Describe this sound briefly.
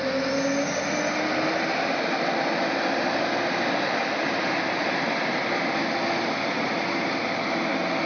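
Small tractor's engine driving the PTO-powered air blower of a VMA electrostatic sprayer.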